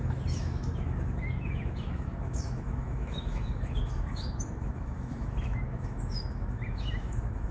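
Small birds chirping: short, high chirps scattered throughout, over a steady low background rumble.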